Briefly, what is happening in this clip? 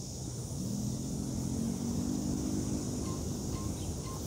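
Insects trilling steadily at a high pitch. Beneath them a low hum rises and falls.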